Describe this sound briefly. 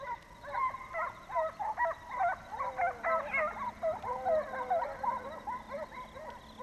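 A pack of deer hounds baying together in a steady chorus of overlapping calls, the sign of hounds running a hot track.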